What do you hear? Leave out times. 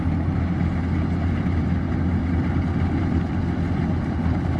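Kubota DC-105X tracked combine harvester running steadily while cutting rice, a loud, even engine hum that eases slightly as the machine moves off.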